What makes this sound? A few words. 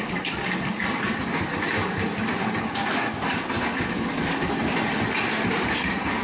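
toy car wheels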